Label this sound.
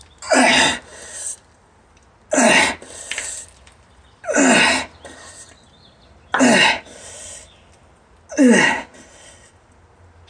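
breathing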